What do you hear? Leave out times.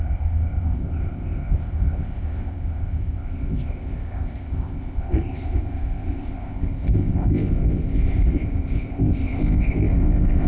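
Two-car Iyo Railway Series 610 electric train pulling into a station platform under a concrete roof.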